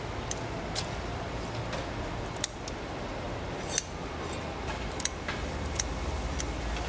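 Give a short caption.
Kitchen shears snipping through the shell and legs of a raw mantis shrimp.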